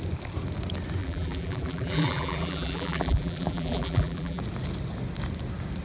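Burn pile of branches crackling as it burns down to hot coals, with a steady run of small ticks and a few louder, sharp pops about halfway through.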